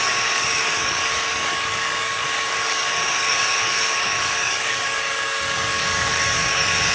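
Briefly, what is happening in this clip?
CNC spindle and handheld rotary tool running together with a steady high whine while the spindle grinds the tip of a V-bit held in the rotary tool.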